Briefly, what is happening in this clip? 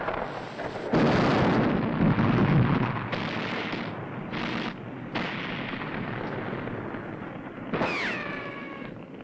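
Film battle gunfire.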